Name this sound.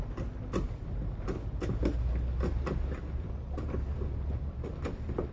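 floor jack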